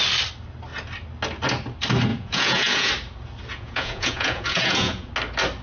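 Repeated short bursts of scraping, rattling noise with sharp clicks and knocks between them: work noise of unbolting and pulling off a front fender and its plastic inner fender liner.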